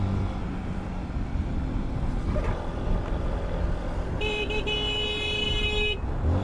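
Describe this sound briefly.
Motorcycle riding in traffic, its engine running.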